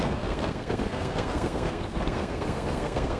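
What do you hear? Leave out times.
Wind rushing over the microphone at the open window of a moving passenger train, over the steady rumble of the carriage running along the rails.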